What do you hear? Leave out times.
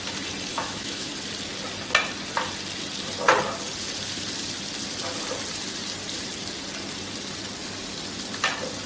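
Sea bass fillet frying in butter with herbs and crushed garlic and shallot, a steady sizzle.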